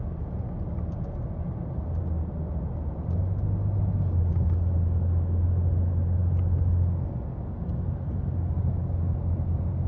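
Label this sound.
car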